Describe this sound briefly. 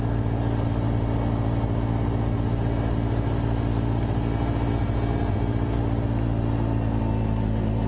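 A motor vehicle's engine running steadily while driving.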